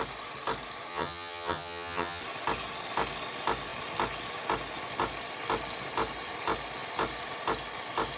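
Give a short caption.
Espresso machine running while it dispenses coffee.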